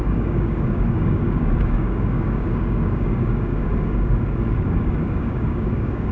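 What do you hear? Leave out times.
Steady low rumble of a car's engine and tyres at about 45 km/h, heard from inside the car.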